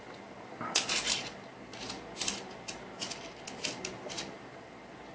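Small Falcam F22 quick-release camera mount parts clicking and tapping as they are handled and fitted, a scattering of sharp clicks most of them between about a half and four and a half seconds in.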